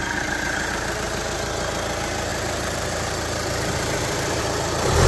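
A VW 2.0 TDI four-cylinder turbodiesel idling steadily, just restarted after a fuel-filter change and priming of the fuel pump. About five seconds in, a louder low rumble rises over the idle.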